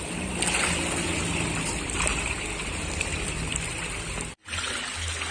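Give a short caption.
Dense shoal of pangasius catfish thrashing at the surface of a pond, a steady churning and splashing of water.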